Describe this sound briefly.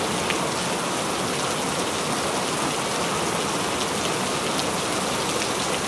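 Steady, soft rain falling on a surface.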